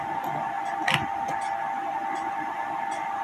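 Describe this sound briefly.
Antique 1880s Albert Flieg cuckoo clock movement being turned by hand: about five faint, scattered metallic clicks from its wheels and levers, over a steady faint high whine.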